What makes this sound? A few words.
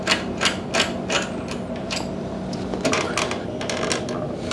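ratchet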